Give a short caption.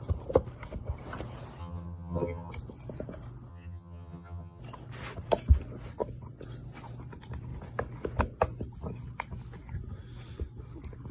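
Pit bull chewing and gnawing a hard chew toy: irregular clicks and knocks of teeth on the toy, a few of them much louder, over a steady low hum.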